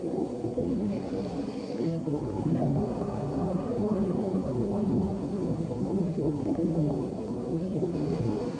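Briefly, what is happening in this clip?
Underwater reef sound: a steady low rumbling, crackling noise.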